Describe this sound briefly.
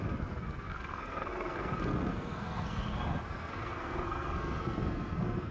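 Motorcycle engine running steadily while riding along a road, with a continuous rush of wind and road noise.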